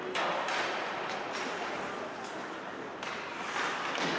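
Ice hockey game sounds in an arena: a steady din of crowd voices and skates on the ice, broken by about half a dozen sharp knocks and thuds of sticks, puck and bodies against the boards.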